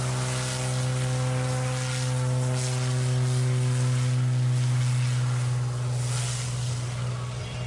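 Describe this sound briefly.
Light single-engine piston airplane opening up for its takeoff roll.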